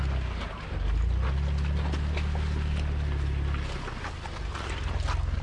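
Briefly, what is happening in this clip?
Jeep Wrangler engine running at low revs as it crawls over a wet, rocky trail, with tyres crunching on gravel and stones.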